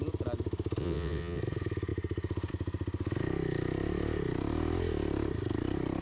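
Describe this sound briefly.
Enduro dirt bike engine running.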